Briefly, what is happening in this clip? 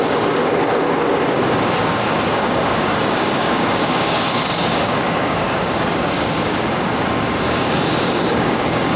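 Steady jet aircraft noise, a high whine over a rumbling hum.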